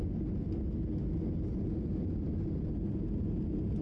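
Jet airliner cabin noise during the climb after takeoff: the engines and rushing air make a steady, loud, low drone heard from inside the passenger cabin.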